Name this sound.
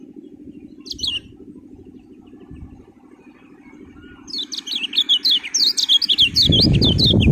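songbird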